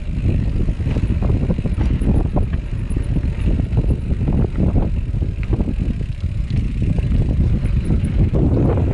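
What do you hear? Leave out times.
Wind buffeting the microphone of a mountain bike's action camera as the bike rolls over rough trail, with steady rattling and knocks from the bike.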